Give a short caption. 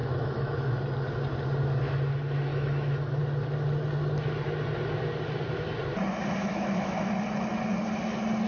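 Turbofan jet engine running.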